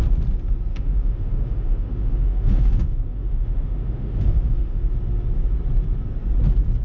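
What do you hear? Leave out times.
A car's road and engine rumble heard inside the cabin while driving, low and steady.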